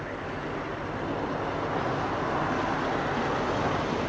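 BC Rail diesel-electric freight locomotive approaching at the head of a double-stack container train, its engine and wheel noise growing steadily louder.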